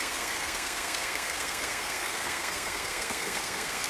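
Steady, even rushing of running water, unchanging throughout.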